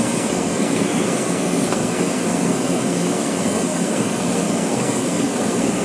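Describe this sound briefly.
Steady running noise of a moving Muni transit vehicle, heard from inside the passenger car.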